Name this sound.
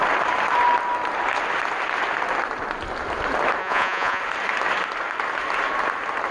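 audience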